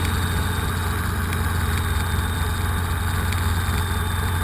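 Light helicopter's engine and rotors heard from inside the cockpit: a loud, steady, deep drone.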